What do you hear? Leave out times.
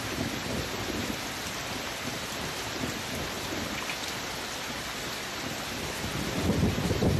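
Steady heavy rain with deep rolling thunder. The rumbles swell and fade several times.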